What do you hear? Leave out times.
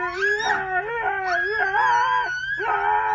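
A Siberian husky howling in a run of long calls that rise and fall, with short breaks between them, and a toddler's high voice howling along with it.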